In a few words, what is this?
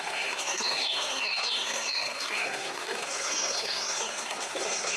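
stream and birds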